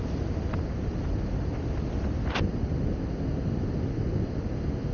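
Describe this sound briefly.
Motorcycle engine running steadily while riding, under heavy wind noise on the microphone, with a few sharp clicks.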